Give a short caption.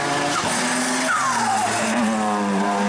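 Hillclimb race cars running hard up the course, one after another. The engines rev up and drop back again and again through the gear changes.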